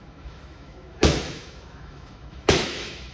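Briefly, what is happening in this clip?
Boxing gloves punching leather focus mitts: five sharp smacks at uneven intervals, each echoing briefly in a hard-floored room.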